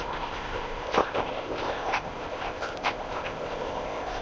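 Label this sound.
footsteps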